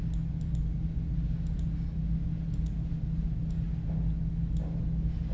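Scattered sharp computer mouse clicks, several over a few seconds, over a steady low electrical hum.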